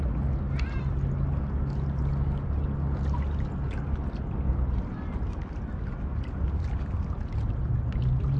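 Small waves lapping and ticking against a rocky shoreline, over a low, steady motor drone such as a passing boat's engine.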